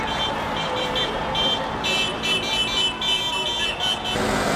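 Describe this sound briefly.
Car horns honking in repeated short toots over crowd noise.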